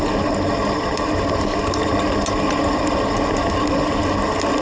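Mountain bike rolling down a hard-packed dirt track, heard from a camera mounted on the bike: steady tyre noise with a mechanical rattle and ratchet-like clicking from the drivetrain, and scattered sharp knocks over bumps.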